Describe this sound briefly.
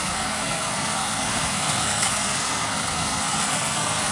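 Case IH 9230 combine harvester running under load while harvesting peas: its diesel engine and threshing machinery make a steady, dense drone with a constant low hum, growing gradually louder.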